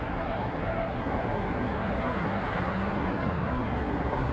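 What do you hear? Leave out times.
Steady rushing noise of a distant Airbus A321's jet engines on the runway, growing slightly louder, with wind buffeting the microphone.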